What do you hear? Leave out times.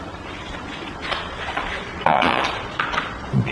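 Small tools and metal parts clicking, tapping and clattering on a workbench while bolts are fastened with a screwdriver.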